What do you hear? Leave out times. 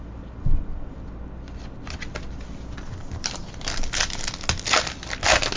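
Foil wrapper of a 2013 Panini Elite Extra Edition baseball card pack being torn open and crinkled.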